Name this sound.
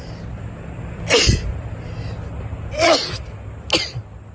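sneeze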